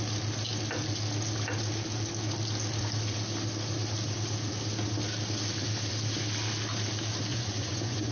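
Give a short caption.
Cornflour-coated chicken pieces deep-frying in hot oil in a wok, a steady sizzling hiss, with a few sharp clicks and a steady low hum underneath.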